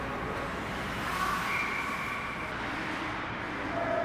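Steady ice rink noise during a hockey game: skates on the ice and the arena's background hum, with no distinct impact.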